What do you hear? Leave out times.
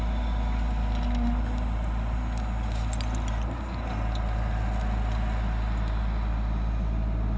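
Caterpillar 312C L tracked excavator's diesel engine running steadily as its bucket digs a trench.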